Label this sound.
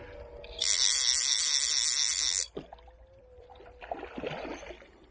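fly reel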